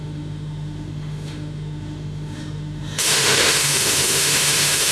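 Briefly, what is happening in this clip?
Stick-welding arc from a cellulose-coated electrode on 4-inch steel pipe, powered by a 1958 Lincoln SA200 engine-driven welder.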